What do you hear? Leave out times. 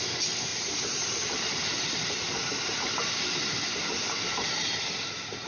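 Ex-JR 205 series electric commuter train running past on the rails, its wheels rolling and clattering over the track.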